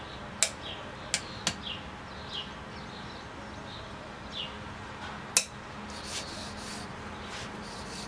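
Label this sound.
knife sharpening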